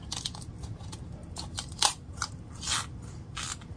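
Kitchen food-preparation noises: an irregular run of short, crisp crunching and snipping sounds, the sharpest about two seconds in, over a low steady hum.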